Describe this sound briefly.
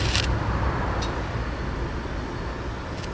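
Stick-welding arc from a Resanta 190 inverter welder running a 2 mm electrode while welding a hinge onto a steel fence post: a steady hiss with sharp crackles scattered through it. A low road-traffic rumble runs underneath.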